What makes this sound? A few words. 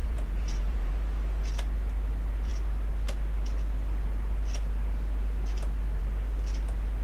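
clicking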